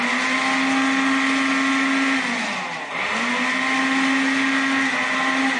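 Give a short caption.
Homemade plastic-bottle vacuum cleaner's electric motor switching on and running with a high whine while it sucks up scattered seeds. Its pitch wavers up and down throughout.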